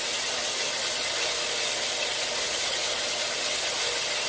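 A 4x6 horizontal metal-cutting bandsaw running steadily, its 18-teeth-per-inch blade sawing through a bundle of 11-gauge square steel tubing.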